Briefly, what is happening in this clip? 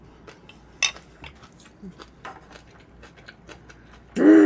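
Close-miked eating.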